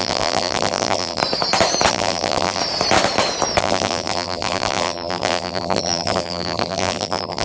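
Rapid, irregular sharp cracks and pops, several a second, with high whistles sliding down in pitch between them.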